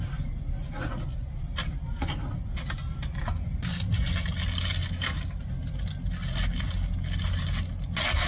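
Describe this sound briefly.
Napa cabbage leaves being handled in a stainless steel bowl.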